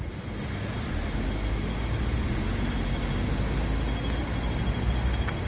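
City street traffic: a steady low drone of vehicle engines and tyres on the road.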